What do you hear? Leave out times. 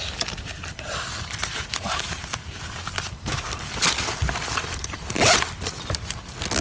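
Zippers on a fabric waist bag being pulled open in several short zips.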